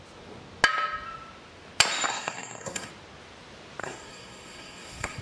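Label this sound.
sledgehammer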